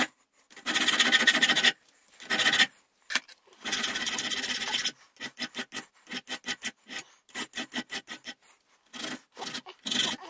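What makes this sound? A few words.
hand file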